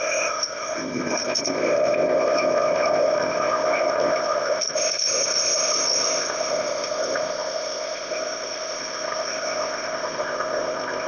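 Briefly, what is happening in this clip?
Scuba breathing heard underwater.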